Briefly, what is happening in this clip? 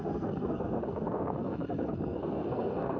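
ATR 72-600's twin turboprops at takeoff power, with the steady buzz of the six-bladed propellers, during the takeoff roll.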